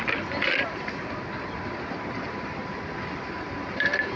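Airport terminal background noise: a steady murmur and hum with a faint constant high tone. It is broken by two brief sharp sounds, the louder just under half a second in and another about three and a half seconds in.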